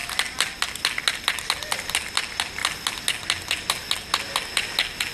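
A fast, even rhythm of sharp percussive claps, about five a second, over a faint steady high tone.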